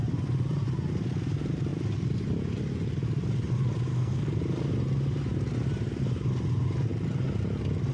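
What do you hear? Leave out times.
Several motorcycle and scooter engines running at low speed in a group, the nearest one loudest, as they ride over a rough rocky road; a steady, unbroken engine noise.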